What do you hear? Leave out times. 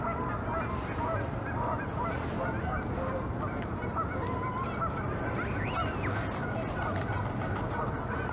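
A dense chorus of many birds calling over one another, with scattered sharp clicks of a beaver gnawing a branch with its teeth.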